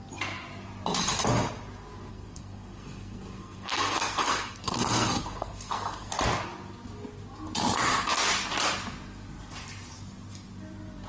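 Handling noises: several short rustles, knocks and clatters of tools and parts being picked up and moved, the loudest about five and eight seconds in, over a faint steady low hum.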